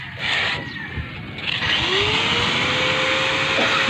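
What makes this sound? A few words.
engine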